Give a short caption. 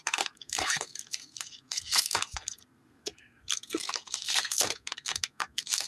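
Foil Pokémon booster pack wrapper being torn open and crinkled by hand: a run of crackling rips and rustles.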